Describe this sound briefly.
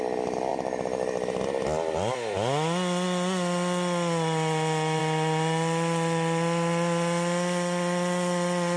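Ported Husqvarna 272XP two-stroke chainsaw (about 72 cc) cutting at full throttle with the bar buried in a large log, holding a steady high pitch.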